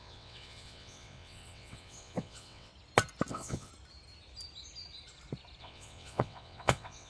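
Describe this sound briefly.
Hatchet chopping and splitting firewood and kindling on a wooden stump chopping block.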